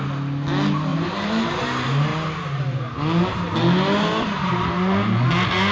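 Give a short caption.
Toyota Starlet engine revving up and down repeatedly while its tyres squeal through a drift.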